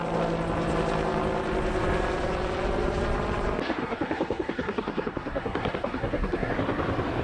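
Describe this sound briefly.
Firefighting helicopter flying overhead.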